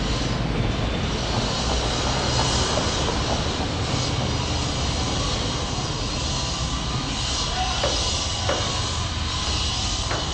Soundscapes > Urban
Sitio de construccion desde la ventana, a 50m. Construction site from my window, about 50m away Recorded on Zoom F6 with Behringer C2 pair on ORTF